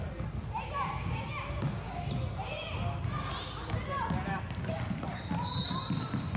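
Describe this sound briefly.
Basketball being dribbled and bouncing on a hardwood court in a large gym, among players' footsteps and voices calling out.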